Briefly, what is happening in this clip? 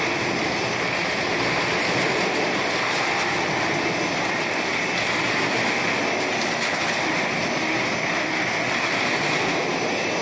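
Snack food production line machinery running: dough sheeter rollers and conveyor belts making a steady, unbroken mechanical din.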